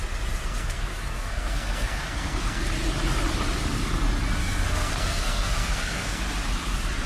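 A vehicle passing on a wet road: tyre hiss swells to a peak about halfway through, then fades, over a steady hiss of rain.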